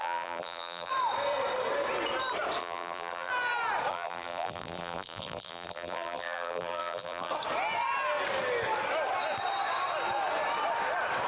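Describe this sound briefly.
Live gym sound of a basketball game: players and spectators calling and talking over one another, the ball bouncing on the hardwood, and sneakers briefly squeaking on the court.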